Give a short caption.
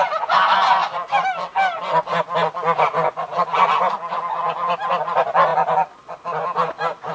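A flock of domestic geese honking, many rapid calls overlapping in long runs, with a few short lulls.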